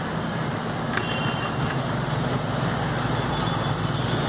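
Steady outdoor background noise: a low rumble under an even hiss, with a faint brief tone about a second in.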